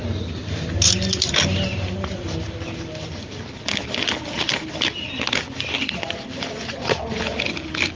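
Scattered sharp clicks and light crinkling, like small objects being handled, with a loud cluster of clicks about a second in and a quicker run of them in the second half.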